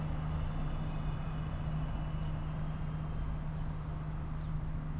Soundscapes > Urban
Park outside with a train nearing the station
The general ambiance of the park right outside my house as a train is arriving at the nearby station. Recorded with the integrated microphones on a Zoom H5, stereo settings.
ambiance, city, field-recording, h5, park